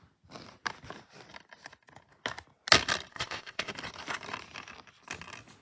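Plastic DVD case being handled and opened: uneven rustling and scraping with sharp clicks, the loudest snap about two and a half seconds in.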